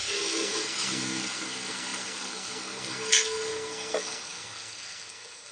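Wet water spinach and a little water sizzling and steaming in a hot kadai, the hiss fading away gradually; a short click about three seconds in.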